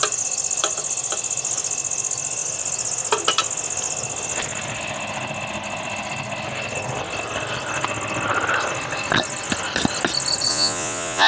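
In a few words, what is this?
cricket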